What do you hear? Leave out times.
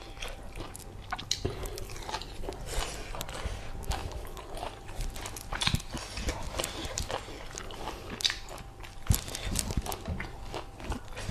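Close-up chewing and crunching of crisp raw vegetables such as lettuce eaten with papaya salad.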